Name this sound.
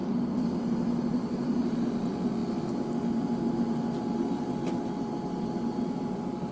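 hum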